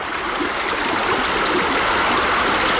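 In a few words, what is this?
water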